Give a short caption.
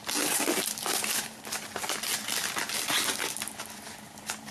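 Clear plastic shrink-wrap crinkling as it is torn open at the seal seam and peeled off a CD digipak by hand.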